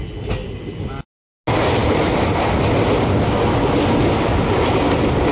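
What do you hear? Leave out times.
Passenger train rolling slowly out of a station, a low rumble with a few sharp knocks, heard from an open coach doorway.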